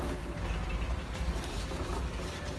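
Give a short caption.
Unpacking a cardboard gift box by hand: a ribbon pulled loose, cardboard flaps opened and packaging rustling.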